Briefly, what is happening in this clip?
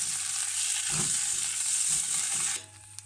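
Mint leaves sizzling as they fry in oil in a pan, with a spatula scraping and stirring them now and then.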